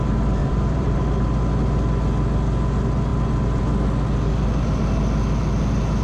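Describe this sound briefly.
Paving equipment engines running steadily.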